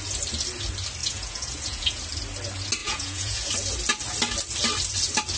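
Food sizzling in a hot pan, with sharp clinks of a utensil stirring from about two and a half seconds in.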